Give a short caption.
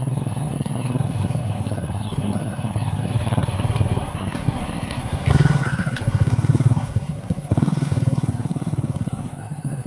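A steady low engine hum.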